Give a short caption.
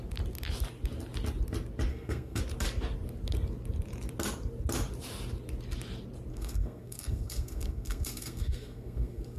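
Small hard plastic toy parts clicking and tapping as gloved hands handle a plastic dinosaur toy with clip-on armour.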